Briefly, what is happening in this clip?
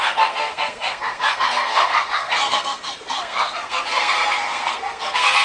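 Ducks quacking.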